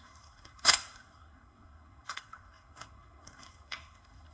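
Pliers crimping the thin wall of an aluminum drink can: one sharp metallic click about a second in, then a few fainter clicks as the rim is twisted.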